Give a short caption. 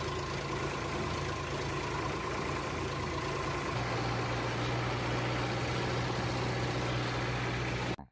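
Vehicle engine running steadily.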